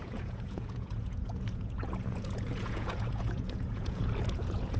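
Soft water splashes and drips from paddling an inflatable kayak, over a low steady rumble.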